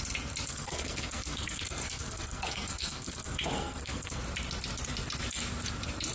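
Cumin seeds and a dried red chilli sizzling in hot oil in an aluminium pot, with many quick, irregular pops and crackles: the spices tempering in the oil.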